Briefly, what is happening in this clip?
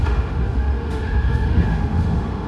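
Interior of a Siemens LRV4 light rail car in motion: a low rumble of steel wheels on the rails with a steady electric hum.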